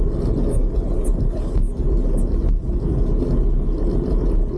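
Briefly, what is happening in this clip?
Wind rumbling on the built-in microphone of an Insta360 X3 action camera carried on a moving bicycle: a loud, steady low rumble.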